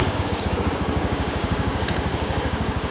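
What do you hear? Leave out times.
Small motor scooter engine running at low speed.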